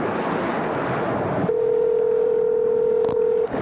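Telephone line picked up: a hiss, then a steady telephone dial tone for about two seconds, with a click just before it cuts off.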